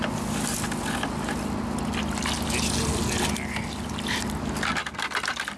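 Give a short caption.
Homemade PVC hand dredge working muddy water and sand: water splashing as the dredge's load is pushed out into a plastic gold pan, and the tube sucking and stirring in a bucket of water, with many small clicks and splashes.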